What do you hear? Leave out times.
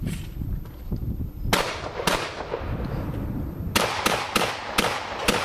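Shotgun firing.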